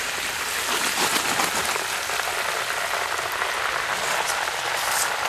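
Chicken legs deep-frying in a wok of hot oil: a steady sizzling and crackling.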